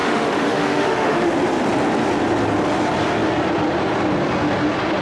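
Dirt-track race trucks' engines running hard around the oval, a loud steady engine drone with no break.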